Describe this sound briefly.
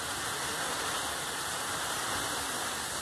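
Golden Peacock ground fountain firework spraying sparks.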